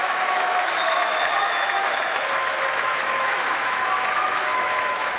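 Football stadium crowd cheering and applauding a goal: a dense, even crowd noise with a few long held tones running through it.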